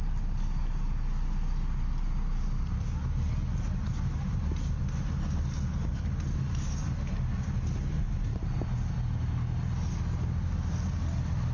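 Motor vehicle running, a steady, loud low rumble of engine and road noise.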